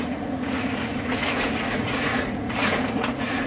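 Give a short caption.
Small metal handling noises from a plastic-and-metal pin header strip and a pair of diagonal cutters: several soft scrapes and light clinks, over a steady low hum.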